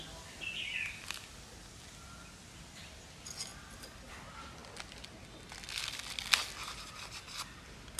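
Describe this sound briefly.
Plastic bag liner crinkling and potting soil crumbling in irregular bursts, with a few sharp clicks, as hands press the soil and push water spinach cuttings through the holes of a plastic basket.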